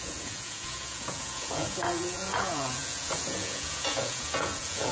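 Chopped vegetables sizzling in butter in a stainless steel pan, stirred with a wooden spoon, with a few short scrapes of the spoon across the pan about two and four to five seconds in.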